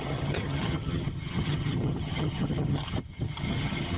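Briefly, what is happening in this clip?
Uneven low rumble of wind and handling noise on a handheld camera's microphone as it is carried around the vehicle.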